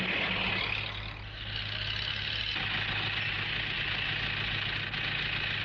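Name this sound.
bus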